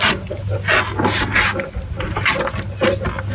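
A hand rubbing and handling the thick fur on a Newfoundland dog's foot, heard as a series of short scratchy rustles.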